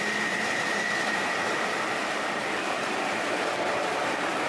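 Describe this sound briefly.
Nepal Airlines Airbus A330's twin Rolls-Royce Trent 700 turbofans at takeoff thrust as it rolls, lifts off and climbs.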